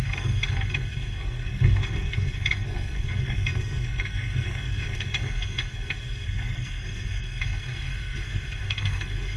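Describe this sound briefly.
A 4x4 engine running at low speed while the vehicle rolls over a rough, rutted track, with a steady low rumble and the rattle and knock of the body and tyres over stones.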